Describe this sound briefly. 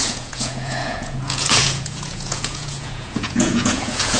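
Clear plastic shrink-wrap film being peeled off a tablet box, crinkling and crackling in irregular bursts.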